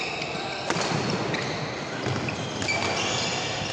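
Badminton rally: sneakers squeaking on the wooden court and a sharp racket hit on the shuttlecock about a second in, echoing in a large sports hall.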